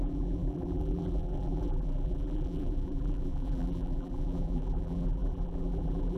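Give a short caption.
Car engine heard from inside the cabin at speed on a race track, its pitch climbing under acceleration and dropping back several times as the car shifts and slows for corners, over steady wind and road noise.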